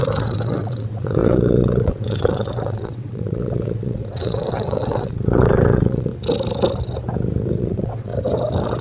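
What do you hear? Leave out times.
Domestic cat purring right against the microphone.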